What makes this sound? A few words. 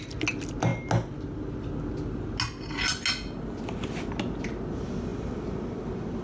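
cat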